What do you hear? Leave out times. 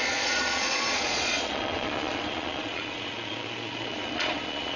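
Table saw running and ripping two thin wood strips, one after the other.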